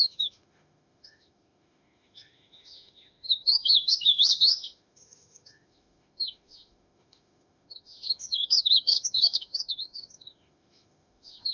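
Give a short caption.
Male painted bunting singing.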